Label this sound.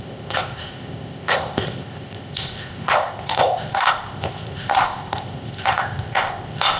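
slime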